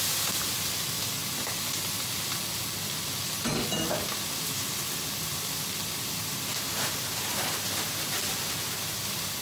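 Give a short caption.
Mixed vegetables sizzling in hot oil in a deep pan as they are stir-fried with a spatula, with a steady hiss and scattered clicks of the utensil against the pan.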